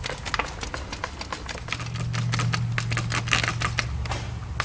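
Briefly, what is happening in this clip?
A rapid, irregular run of light clicks and short hisses from a trigger spray bottle squirting soapy water over a pressurised two-stroke scooter engine to look for leak bubbles.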